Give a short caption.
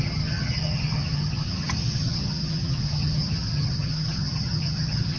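Insects droning steadily on a high pitch, over a constant low rumble.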